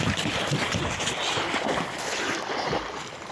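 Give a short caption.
Water splashing from a swimmer's front-crawl arm strokes: irregular splashes over a steady rushing noise.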